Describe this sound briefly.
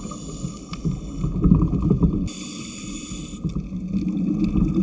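Scuba diver breathing through a regulator underwater.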